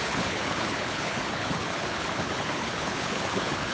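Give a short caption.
Steady rushing of a muddy river in flood, its swollen current running fast and turbulent through the channel.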